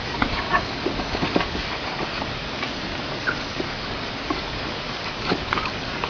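Bavarian mountain hound puppies' paws tapping and scrabbling on wooden planks, with scattered light knocks of the boards and a brief high squeak near the middle, over a steady hiss.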